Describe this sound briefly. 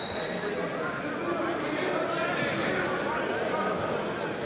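Voices and crowd chatter echoing in a gymnasium.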